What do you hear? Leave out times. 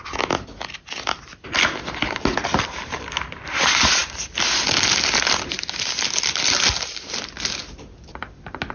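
Accessory packaging being torn open and handled: paper and plastic tearing and crinkling, with cardboard scrapes and small clicks, in irregular bursts.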